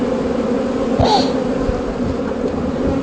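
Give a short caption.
Honeybees humming steadily in a mass around an opened hive.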